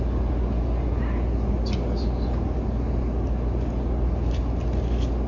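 Steady low rumbling background noise with a few faint clicks and taps.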